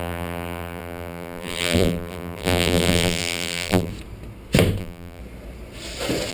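Sharp knocks and clunks from a GoPro on a suction-cup helmet mount as the helmet and camera are handled, carried through the helmet shell. The first comes about two seconds in, a quick cluster follows, and the loudest lands near the end, over a faint steady hum.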